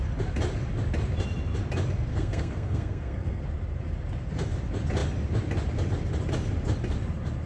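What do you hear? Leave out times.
CSX rail train's freight cars and rail-handling flatcars rolling slowly past at close range while backing onto a siding: a steady low rumble with clicking of wheels over the rail joints.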